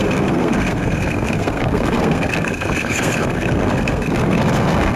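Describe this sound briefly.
Wind buffeting the microphone of a kite-lifted camera rig, a loud rushing that swells and dips with the gusts, with a steady high whine running through it.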